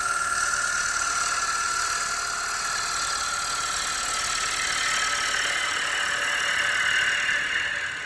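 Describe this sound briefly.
Bowl gouge cutting the inside of a spinning Bradford pear bowl on a wood lathe.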